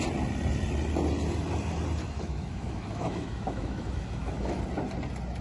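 A sharp knock right at the start, then a steady low outdoor rumble with a few faint knocks.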